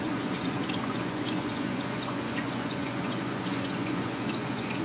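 Steady trickle and splash of water circulating through a reef aquarium system, with faint scattered drips.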